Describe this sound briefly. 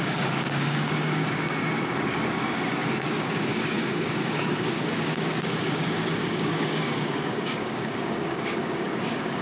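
Diesel truck engine running steadily.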